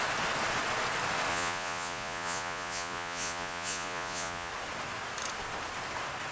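Ratchet wrench clicking in short strokes, about two clicks a second, as it tightens the mounting bolts of an oil catch can, over a steady hiss of heavy rain.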